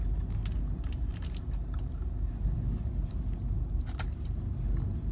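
A person chewing a mouthful of taco, with a few sharp mouth clicks, over a steady low hum in a car cabin.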